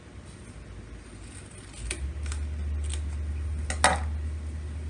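Scissors snipping a short cut into folded cardstock, with a few sharp clicks and a louder clack about four seconds in as the scissors are set down on the table.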